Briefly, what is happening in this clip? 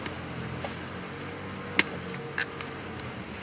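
Steady low background hum with a few short, sharp clicks scattered through it.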